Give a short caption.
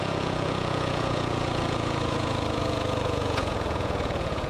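Mini bike's small single-cylinder engine running hard, its revs falling steadily as the bike slows.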